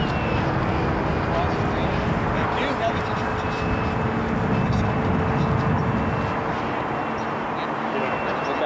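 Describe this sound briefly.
Electric ducted fan of a SebArt Fiat G.91 90mm EDF foam model jet in flight, heard as a thin high tone over a steady haze of air and field noise.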